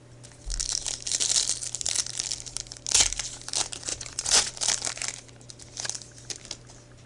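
Foil wrapper of a 2011-12 Rookie Anthology hockey card pack being crinkled and torn open by hand, with two sharp rips about three and a half and nearly four and a half seconds in. Fainter rustling follows as the cards are slid out.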